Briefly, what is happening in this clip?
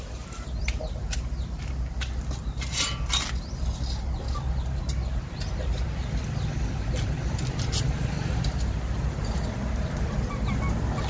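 Wood fire crackling in a cement firewood stove, with a steady low rumble of wind on the microphone and chickens clucking.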